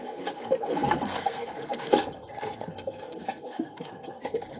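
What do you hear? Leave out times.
Sea water sloshing and splashing against the hull of a small outrigger boat, with scattered knocks and rustles as a fishing handline is hauled in by hand, over a faint steady hum.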